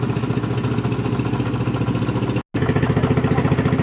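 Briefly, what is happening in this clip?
Boat engine running steadily close by, a constant drone with a strong low hum.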